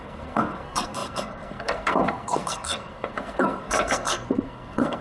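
A child beatboxing a simple beginner-level beat through cupped hands: a handful of sharp mouth thumps like a kick drum, at uneven spacing, mixed with short hissing "ts" sounds like a hi-hat.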